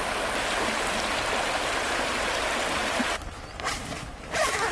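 Shallow stream running over rocks, a steady rush of water. About two-thirds of the way through it cuts off to quieter outdoor sound, with a short rustle of the nylon tent carry bag being handled near the end.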